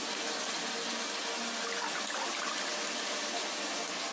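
Wet squelching and trickling as fresh butter is squeezed by hand in a steel bowl, buttermilk dribbling back into the clay churning pot below; the sound is a steady wet hiss with a few faint ticks.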